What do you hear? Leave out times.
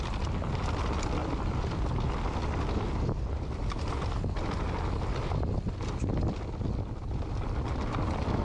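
Wind buffeting the microphone of a mountain bike riding fast down a dirt trail, with the rush of tyres and frequent short knocks and rattles from the bike over bumps.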